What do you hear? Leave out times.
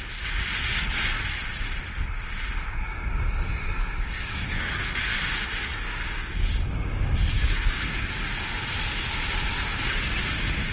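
Airflow of a paraglider in flight buffeting the microphone: a steady rushing hiss.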